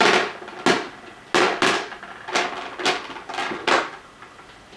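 Large fake diamonds dropping one after another onto the bottom of a clear display case, making about eight loud, sharp clicks at uneven intervals.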